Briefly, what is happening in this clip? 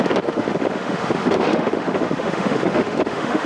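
Car travelling at highway speed, heard from inside the cabin.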